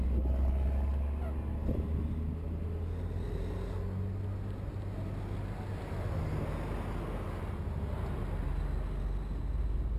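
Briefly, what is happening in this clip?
Wind buffeting a handlebar-mounted camera's microphone on a moving bicycle, a steady low rumble mixed with road noise.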